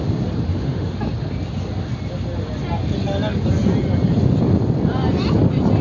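Small tour boat's engine running steadily under way, with wind rushing on the microphone.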